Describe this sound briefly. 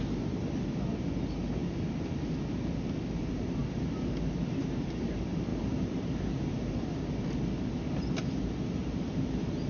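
Steady cabin rumble of an Airbus A320-232 on descent, heard from inside the cabin: engine and airflow noise from its IAE V2500 engines.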